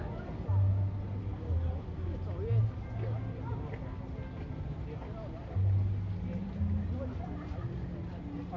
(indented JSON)
{
  "title": "榕堤, Tamsui Dist., New Taipei City - Sitting next to the river bank",
  "date": "2015-08-24 17:06:00",
  "description": "Sitting next to the river bank, Sound wave, The sound of the river, Footsteps\nZoom H2n MS+XY",
  "latitude": "25.17",
  "longitude": "121.44",
  "altitude": "7",
  "timezone": "Asia/Taipei"
}